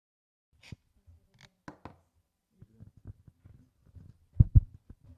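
After a moment of silence, scattered clicks, knocks and rustles of handling noise, with two loud thumps in quick succession about two-thirds of the way through.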